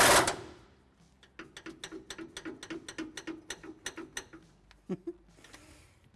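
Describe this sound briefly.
Pneumatic impact wrench hammering bumper-bracket bolts tight into the truck frame, in many short bursts of rapid rattling with brief pauses between them.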